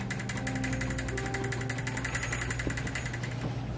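A paintbrush scrubbing quickly back and forth on a taut stretched canvas, a fast, even run of scratchy strokes that stops shortly before the end, over a steady low room hum.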